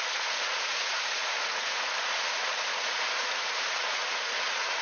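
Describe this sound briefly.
Water pouring and splashing over rocks close by, a small cascade in a rocky river: a steady, loud, hissing rush with little low rumble.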